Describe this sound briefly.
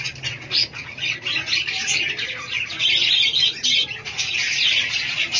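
Many caged birds chirping and chattering at once in a dense, unbroken chorus, with lower calls scattered underneath.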